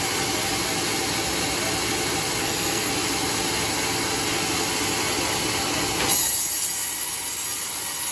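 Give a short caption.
Band sawmill's blade running and cutting lengthwise through a coconut-palm (glugu) log: a steady mechanical rushing noise.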